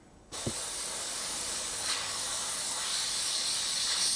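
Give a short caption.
Airbrush spraying thinned paint, a hiss of air.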